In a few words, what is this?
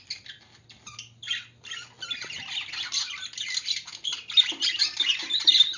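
budgerigar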